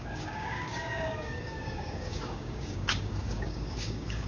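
A rooster crowing once, a wavering call lasting about two seconds near the start, then a single sharp click about two and a half seconds in.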